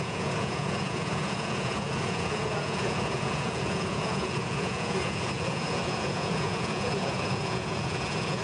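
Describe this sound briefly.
Turbine engine of a PAC 750XL jump plane running on the ground: a steady high whine over a loud, even rush of propeller and exhaust noise.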